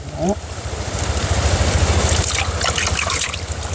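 Muddy water sloshing and trickling as an arm gropes about under a woven plastic sack in a shallow pool. The swishing swells about a second in and eases off near the end.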